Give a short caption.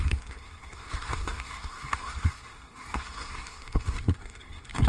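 Telemark skis scraping and chattering over hard, icy snow during a descent, with wind rumbling on the camera microphone.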